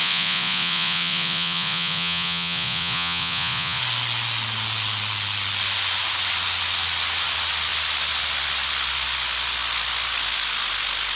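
Compressed air hissing steadily from an air-compressor blow nozzle held to a spinning toy gyroscope, while the rotor's hum falls slowly and steadily in pitch as the gyroscope is slowed down.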